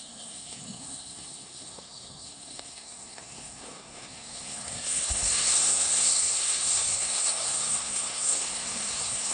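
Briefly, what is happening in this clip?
Fish frying in a pot of hot oil over a wood fire.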